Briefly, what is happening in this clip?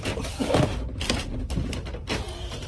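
A person moving about on a wooden deck and getting up onto an overhead workout bar.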